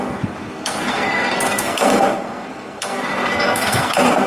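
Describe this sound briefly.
Mechanical power press fitted with a pneumatic safety actuator, cycling stroke after stroke.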